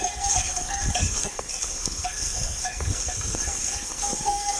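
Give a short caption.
Livestock bells on a grazing flock of sheep ringing faintly and almost without pause, over a low rumble.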